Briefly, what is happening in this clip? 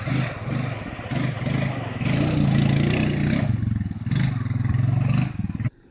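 Honda FourTrax 420 ATV's single-cylinder engine revving up and down as it drives through a shallow river.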